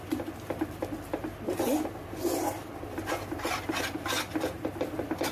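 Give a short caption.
A metal spatula scrapes and stirs thick, cooked gram-flour (besan) khandvi batter around a pan in quick, repeated strokes. The batter has cooked down to a stiff paste that is ready to spread.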